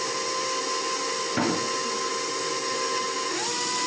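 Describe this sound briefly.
Electric mixer beating banana bread batter.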